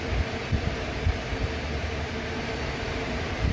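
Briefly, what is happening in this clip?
Yang SMV-1000 CNC vertical machining center running a G84 tapping cycle with its spindle at about 100 rpm: a steady machine hum with a constant mid-pitched tone over an uneven low rumble.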